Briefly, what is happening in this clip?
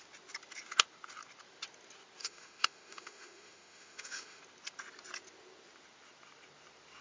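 Hard plastic pieces of a Twist Ball puzzle clicking and clacking at irregular intervals as they are handled and fitted together.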